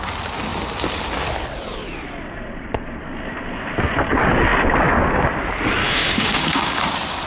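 An electric mountain bike rushing down a dirt trail and jumping a lip close past the camera, the sound slowed and muffled for slow motion: a dull rushing rumble, loudest about four and a half seconds in as the bike goes by.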